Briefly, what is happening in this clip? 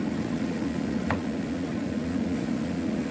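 Steady mechanical hum of a running fan or motor, with a few faint clicks.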